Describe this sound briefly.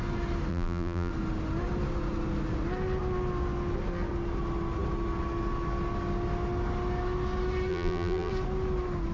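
BMW M3 V8 heard from inside the cabin under hard acceleration, its pitch climbing slowly through long gears and dropping sharply at upshifts about a third and about half the way through.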